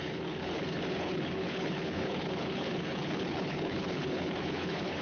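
Lockheed L-1649A Starliner's four Wright R-3350 radial piston engines at takeoff power: a steady, loud engine drone under a broad rushing noise.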